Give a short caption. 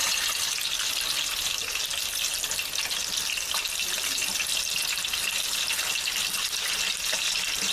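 Bacon-wrapped burger being lowered into oil heated to 350 °F and deep frying: a steady, dense sizzle and crackle of bubbling oil.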